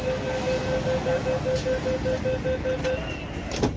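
Door-closing warning beeps of an MTR Q-train: a rapid run of short, even beeps, about four a second, lasting about three seconds, followed near the end by a thump as the doors shut. A low train rumble runs underneath.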